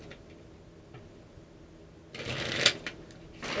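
A deck of tarot cards being shuffled by hand: two short bursts of shuffling in the second half, after a quiet couple of seconds.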